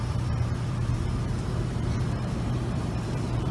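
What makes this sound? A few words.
noise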